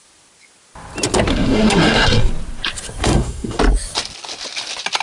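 About a second of dead silence, then rustling, bumps and thumps from people moving hurriedly close to their microphones. The noise fades out near the end.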